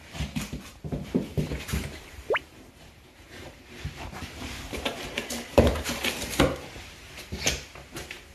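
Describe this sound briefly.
Scattered light knocks, clicks and rustles at irregular intervals.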